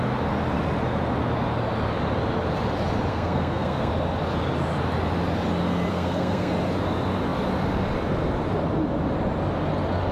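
Steady road traffic noise with a low engine drone from passing cars, with an articulated city bus going by close near the end.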